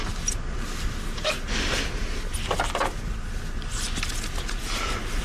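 Cotton towel being rubbed by hand over a car's painted hood, buffing off polishing compound, in short swishing strokes. A steady low rumble sits underneath.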